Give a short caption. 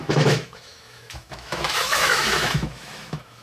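Tools and plastic parts handled and cleared off a tabletop: a series of sharp clacks and knocks.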